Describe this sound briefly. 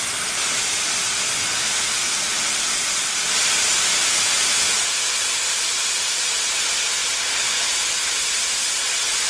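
Loud, steady hiss of steam from Isle of Man Railway No. 8 Fenella, a Beyer Peacock steam tank locomotive, standing with its safety valves blowing off, the sign of a boiler at full pressure.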